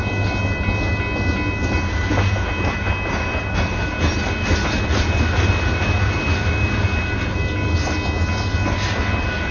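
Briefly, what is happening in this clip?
Freight cars of a mixed manifest train rolling past: covered hoppers, log-loaded flatcars and gondolas give a steady deep rumble of wheels on rail.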